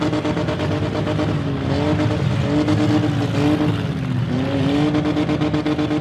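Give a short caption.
Engines of several 1990s-and-newer demolition derby cars revving hard, the pitch climbing and dropping again and again as they push and ram each other in the mud.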